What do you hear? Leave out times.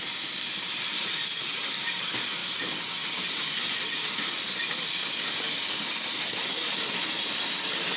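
Aspinall Pug no. 11243, a small 0-4-0 saddle-tank steam locomotive, moving slowly with steam hissing steadily and irregular clicks and rattles from its wheels and train.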